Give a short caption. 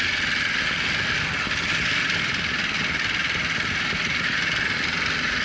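KTM 690 Enduro R's single-cylinder engine running as the motorcycle rides along an off-road track.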